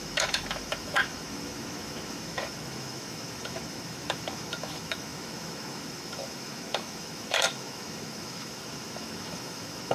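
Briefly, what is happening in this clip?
Scattered light clicks and taps of small plastic toy kitchen pieces being handled, including a toy fridge door being opened and shut, over a faint steady hiss.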